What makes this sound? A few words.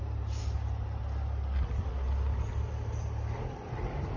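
truck engine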